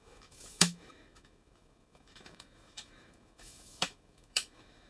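Ice fishing rods and gear being handled: a few sharp clicks and knocks, the loudest about a second in, with brief rustling between them.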